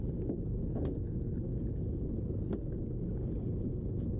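Fishing boat's engine running steadily: a loud, even low drone, with a few faint clicks over it.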